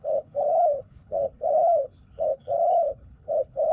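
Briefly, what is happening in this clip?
Dove cooing.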